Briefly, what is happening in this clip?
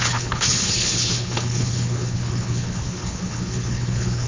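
A steady low machine hum.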